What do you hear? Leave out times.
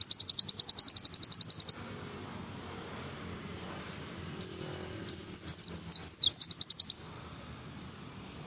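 A pleci (white-eye) singing in fast high 'tembakan' bursts.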